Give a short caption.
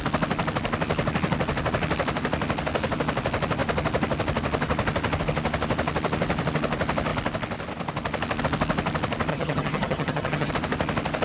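Helicopter running steadily, its rotor blades making a rapid, continuous chop over a steady engine hum.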